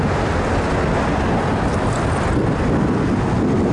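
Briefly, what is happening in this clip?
Steady rush of wind and road noise on a bicycle-mounted action camera's microphone while riding among road traffic.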